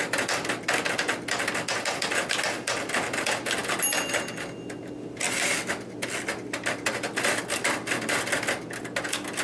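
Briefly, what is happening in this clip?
Manual portable typewriter being typed on with bare feet: keys and typebars clacking in quick, irregular runs, with a couple of short pauses.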